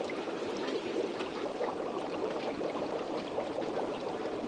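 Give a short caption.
Steady bubbling and trickling of aerated water in a live-shrimp fishing tank.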